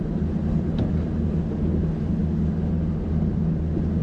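Bass boat's outboard motor running with a steady low drone.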